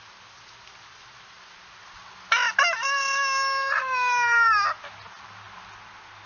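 A rooster crowing once, starting about two and a half seconds in: a few short opening notes, then a long held note that falls in pitch as it ends.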